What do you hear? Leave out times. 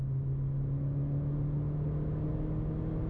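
Mini Cooper engine heard from inside the cabin under hard acceleration, revs climbing steadily through the gears.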